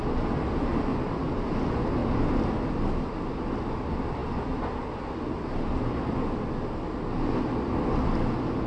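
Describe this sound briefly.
British Rail Class 317/7 electric multiple unit with nose-suspended traction motors running at speed, with continuous rumble and wheel-on-rail noise.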